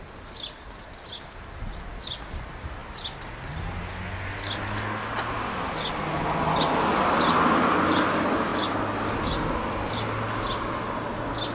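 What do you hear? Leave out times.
A vehicle passing by.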